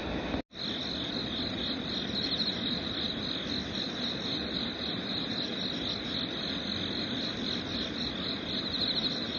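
Crickets chirping at night in a continuous high trill, over a faint even hiss; the sound cuts out briefly about half a second in and then carries on.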